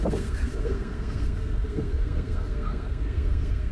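Outdoor ambience: a steady low rumble with a few short snatches of nearby voices in the first half.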